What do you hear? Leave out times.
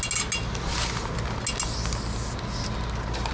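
Microfiber towel rubbing across the glossy front cap of an RV.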